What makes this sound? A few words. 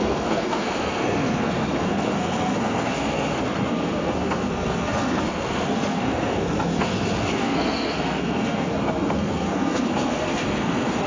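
steam train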